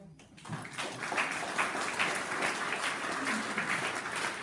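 Audience applauding: many people clapping together. The clapping starts and builds about a second in, then holds steady.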